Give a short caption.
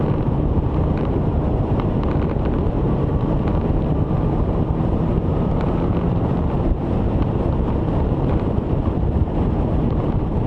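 Motorcycle engine running at cruising speed, heard under heavy wind noise on the microphone. The engine note holds steady.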